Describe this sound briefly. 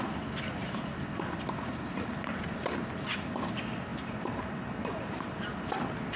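Tennis racket hitting the ball on groundstrokes in a rally.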